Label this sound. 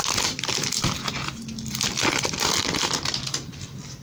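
card pack wrapper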